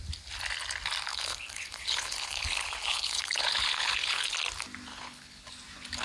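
Water poured from a steel lota into a steel bowl of dry ground spices, splashing onto the powder for about four and a half seconds. Then a hand mixes the wet spice paste in the bowl, much quieter.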